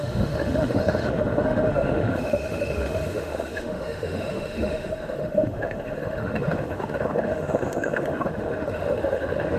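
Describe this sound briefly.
Underwater noise heard through a dive camera's waterproof housing.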